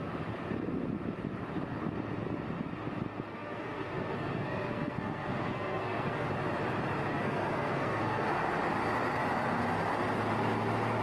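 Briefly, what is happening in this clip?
Tosa Kuroshio Railway 9640 series diesel railcar idling at the platform.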